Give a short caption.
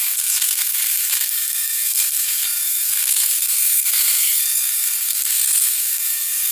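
Quayside location sound sped up about forty times with the timelapse, turned into a high-pitched buzzing hiss full of rapid clicks and short chirps.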